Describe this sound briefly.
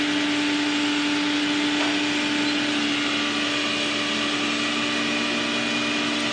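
Flatbed tow truck running while its tilted bed holds the car: a steady engine hum.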